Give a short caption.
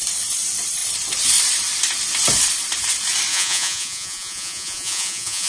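Folded, filled tortilla wrap sizzling in a hot frying pan as it toasts without oil, pressed down by hand.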